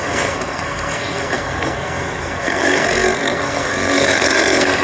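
EcoFlow Blade robotic lawn mower driving across the lawn with its cutting blade spinning, its electric motors running in a steady mechanical whir.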